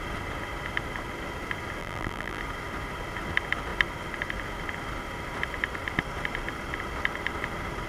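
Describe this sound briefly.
Yamaha DragStar Classic's air-cooled V-twin engine running steadily while the motorcycle cruises, under a steady rushing noise.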